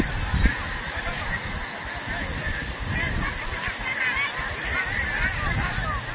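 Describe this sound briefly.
Birds calling.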